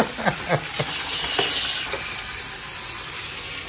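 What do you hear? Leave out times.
Bathroom tap running into a metal sink basin, a steady hiss of water.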